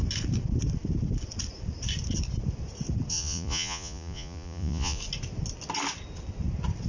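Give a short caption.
Wind buffeting the microphone in uneven gusts, with scattered light clicks and knocks.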